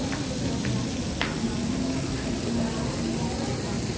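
Outdoor pedestrian-street ambience: a steady hiss with a low murmur of distant voices and a few faint clicks in the first second and a half.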